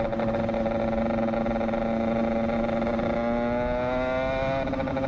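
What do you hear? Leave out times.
Yamaha RX-King's two-stroke single-cylinder engine running under way at a steady pitch.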